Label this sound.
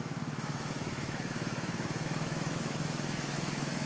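vehicle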